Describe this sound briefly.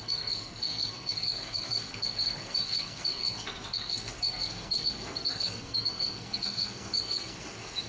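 Killdeer calling.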